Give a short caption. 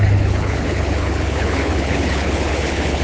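Steady rush of shallow river water flowing over a concrete weir.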